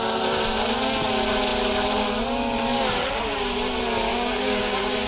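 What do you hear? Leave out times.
DJI Mini 3 Pro quadcopter's propellers buzzing close by as it hovers and comes down to land, the whine wavering in pitch as the motors adjust speed.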